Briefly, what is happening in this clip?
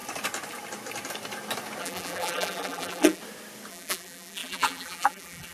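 Model train of tank wagons running along the track.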